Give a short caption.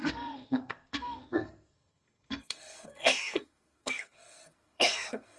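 A man's coughing fit: strained, voiced hacking and throat clearing.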